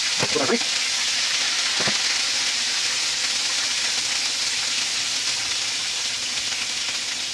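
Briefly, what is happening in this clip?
Two breaded chicken fried steaks frying in hot oil in a cast-iron skillet: a steady sizzle.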